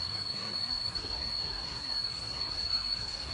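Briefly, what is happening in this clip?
Steady rushing of a waterfall's cascades, with a constant high-pitched whine running over it.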